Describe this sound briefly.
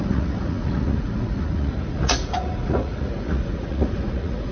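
Miniature circuit breakers being switched by hand in a distribution board, giving a few sharp clicks over a low steady hum.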